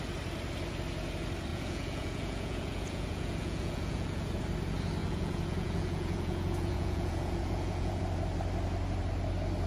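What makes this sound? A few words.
car engine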